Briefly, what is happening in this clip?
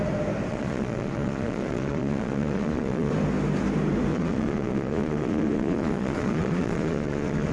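A steady mix of road traffic noise and the drone of a formation of helicopters flying overhead.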